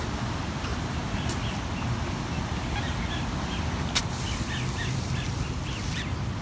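Ducks calling with short, high chirps, repeated in a quick run from about two and a half seconds in, over a steady low rumble, with a couple of sharp clicks.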